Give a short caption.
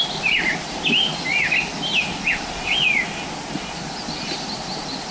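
A bird calling faintly in a forest.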